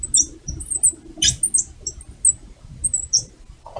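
Marker squeaking on a glass lightboard as small circles are drawn: a string of short, high squeaks at irregular intervals.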